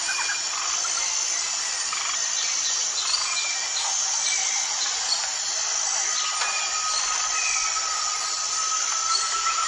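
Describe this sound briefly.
Several songbirds singing over a steady, high-pitched insect chirring.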